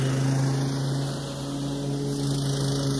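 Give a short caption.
Exmark 30-inch walk-behind lawn mower's engine running steadily while cutting grass.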